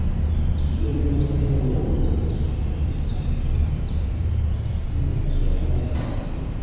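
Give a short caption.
Chalk writing on a blackboard: a run of short, faint, high-pitched scratching strokes over a low steady hum.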